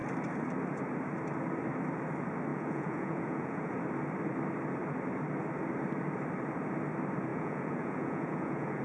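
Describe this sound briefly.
Steady cabin noise inside an Airbus A320 on the ground: the engines idling and the air conditioning running as an even roar with a faint low hum.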